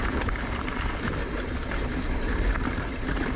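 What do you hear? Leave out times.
Mountain bike descending a dirt downhill trail, heard through a GoPro action camera: steady wind rush on the microphone, with tyres and bike chattering over the ground.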